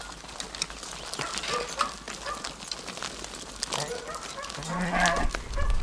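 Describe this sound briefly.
Sheep and lambs in a pen bleating now and then in short calls, among scattered small clicks and rustles.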